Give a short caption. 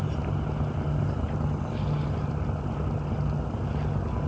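A steady, low engine drone that holds an even pitch and level.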